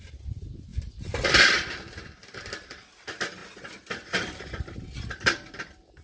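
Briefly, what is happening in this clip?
Lit charcoal briquettes tipped from a chimney starter onto the steel charcoal grate of a kettle grill.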